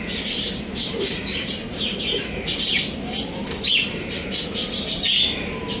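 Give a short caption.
Many birds chirping rapidly and densely in high-pitched short notes, with a few fainter, lower calls that slide in pitch.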